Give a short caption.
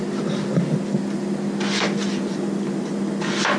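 Chef's knife chopping through peeled potatoes onto a plastic cutting board.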